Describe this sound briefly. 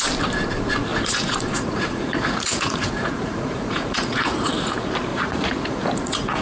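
Close-miked mouth sounds of eating noodles: slurping strands and chewing, with scattered sharp wet smacks and clicks.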